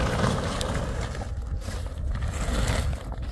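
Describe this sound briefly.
Heavy canvas tent fabric rustling and crumpling as it is pulled and gathered up by hand, in several swells, over a steady low rumble.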